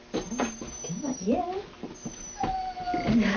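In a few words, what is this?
dog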